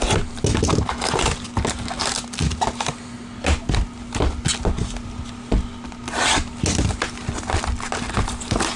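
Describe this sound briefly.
Trading card boxes and foil packs being torn open by hand.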